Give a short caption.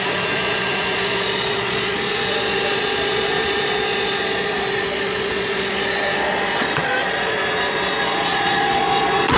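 Automat robot vacuum cleaner running just after being switched on: a steady motor whine with its spinning side brushes.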